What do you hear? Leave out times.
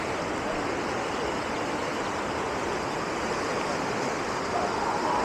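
Steady, even rush of running water with no breaks.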